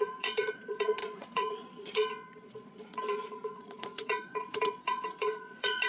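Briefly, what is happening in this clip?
Sheep bell (sonnaille) clanking rapidly and irregularly as it swings on a sheep's neck, each clapper strike leaving a ringing metallic tone.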